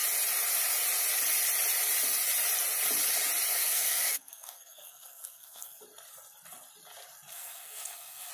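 Ground onion paste sizzling in hot oil in a kadhai while being stirred with a wooden spatula. A loud, steady hiss drops suddenly to a much quieter sizzle about four and a half seconds in, with light scraping of the spatula.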